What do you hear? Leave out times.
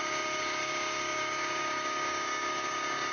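Automatic flap-wheel wood sanding machine at work. First come mechanical clicks and knocks over a running noise.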